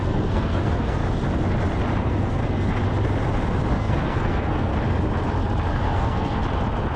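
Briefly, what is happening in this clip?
A vehicle running steadily along a road, with wind noise on the microphone.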